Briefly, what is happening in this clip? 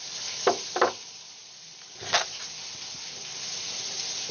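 Water rushing steadily as it drains from a dismantled stop valve, because the supply cannot be shut off.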